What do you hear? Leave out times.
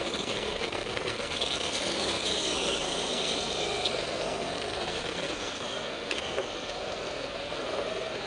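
Rental go-kart engine heard on board, running hard and rising and falling in pitch as the kart brakes and accelerates through corners. There are brief high tyre squeals a few times and several sharp clicks.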